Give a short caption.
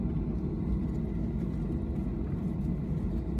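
Steady low rumble inside the cabin of a Boeing 737-800 taxiing after landing, its engines at taxi power and its wheels rolling, with a faint steady high whine above it.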